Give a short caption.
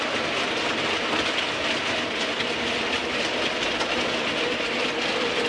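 OO gauge model trains running on the layout: a continuous rattle and clicking of small wheels over the track, with a steady hum underneath.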